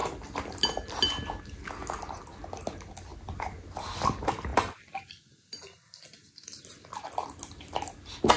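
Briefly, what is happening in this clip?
French bulldog chewing and crunching raw vegetable pieces such as carrot, fed from chopsticks.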